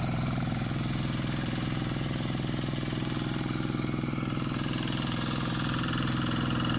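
Kubota TL 800 hand tractor's single-cylinder diesel engine running at a steady pace while the tractor plows wet paddy mud, growing slightly louder toward the end.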